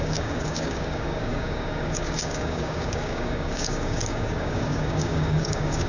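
Small fawn bones being handled and set down by gloved fingers during gluing: a scattering of faint clicks and light taps, the sharpest about two seconds in. A steady low hum runs underneath.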